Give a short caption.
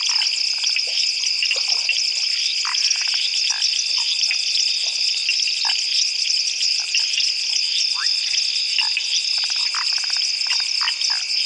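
Dense night chorus of frogs and insects at a waterhole: a steady high-pitched trilling with many short clicking calls scattered irregularly through it.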